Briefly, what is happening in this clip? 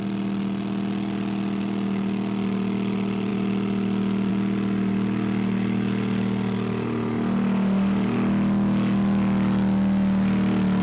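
Garden tractor engine running at steady high revs, getting steadily louder.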